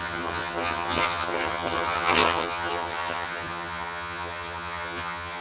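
Creek water running in a steady rush, with a few short sharp splashy sounds, the strongest about two seconds in. A thin steady high-pitched tone sits above it.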